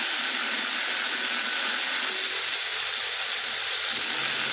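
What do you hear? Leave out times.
Corded electric drill running steadily, spinning a small abrasive wheel against which a motorcycle camshaft lobe is held by hand and ground down to reshape its profile. A continuous high grinding hiss.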